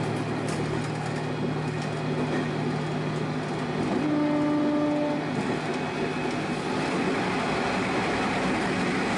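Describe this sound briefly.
Diesel railcar running along the line, heard from on board: a steady engine drone with wheel and rail noise.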